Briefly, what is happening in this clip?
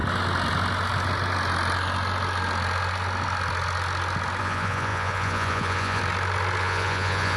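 Fiat 480 tractor's three-cylinder diesel engine running steadily under load while pulling a tine cultivator through ploughed soil.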